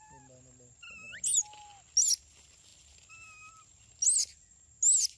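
Baby macaque squealing: four short, shrill cries that rise and fall in pitch, two in the first half and two in the second, over a steady high whine.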